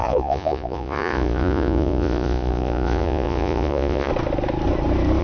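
Aveta RangerMax Explorer 130 motorcycle engine running steadily while riding over a rough dirt trail, with short knocks and rattles from the bumps.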